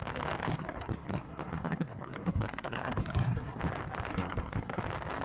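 Fireworks display: a rapid, irregular barrage of bangs from aerial shells bursting, several a second, over a low rumble.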